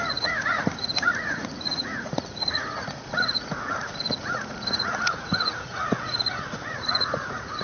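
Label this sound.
crow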